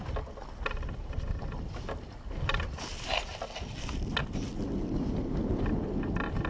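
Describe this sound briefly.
Wind buffeting the microphone and choppy water against a small boat's hull.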